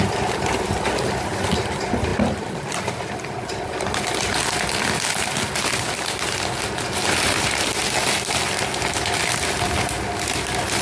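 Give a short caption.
Glossy gift-wrapping paper and a plastic bag crinkling and rustling in irregular bursts as they are unwrapped and handled by hand, with a couple of sharp clicks, over a steady hum.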